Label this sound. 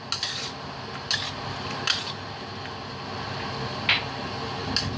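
stirring pan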